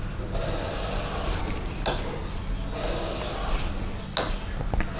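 Plane blade rubbed back and forth on a wet Japanese water stone while its back is flattened at the front edge: faint scraping strokes about a second long, with two sharp clicks in between.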